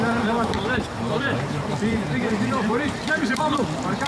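Voices of players calling out across a football pitch, with a few sharp knocks among them, the loudest about a second in.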